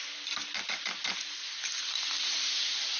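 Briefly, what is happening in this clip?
Hands handling a halogen auxiliary lamp and its black plastic trim ring.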